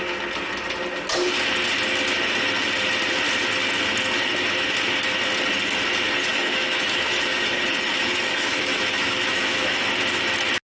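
Powered coil cradle's motor and roller drive running with a steady mechanical whine of gears. A sharp clunk comes about one and a half seconds in, after which it runs louder, and the sound cuts off suddenly near the end.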